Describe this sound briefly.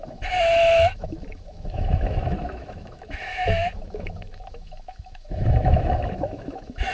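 A swimmer's breathing, heard underwater.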